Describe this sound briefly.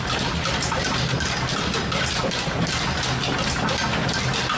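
Line-shaft-driven metal lathe running steadily, turning a piston-ring casting, with the shop's belts and overhead shafting running along with it. There is a low steady hum and many light clicks throughout.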